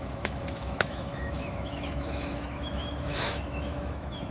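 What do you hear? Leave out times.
Birds chirping and singing, many short high calls, over steady outdoor background noise.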